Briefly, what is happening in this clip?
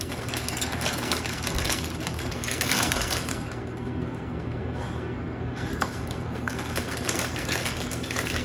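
Plastic potato-chip bag crinkling and rustling as a hand digs into it for chips, mixed with the crunch of chips being eaten. It comes in several crackly bouts.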